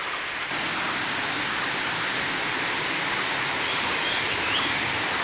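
Steady rushing of a rocky forest stream running high with rainy-season water, a little louder from about half a second in.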